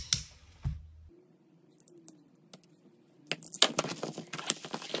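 A couple of sharp knocks as a hardcover diary is set down on a wooden desk, then, about three and a half seconds in, its clear plastic sleeve crinkling and crackling as hands work it open.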